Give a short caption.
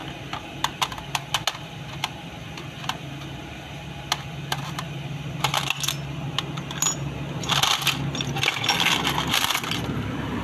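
Small steel parts of a dismantled Lucas CAV diesel fuel injection pump clinking and rattling against each other and the aluminium basin as they are picked through and handled. The clinks come in clusters, over a steady low hum.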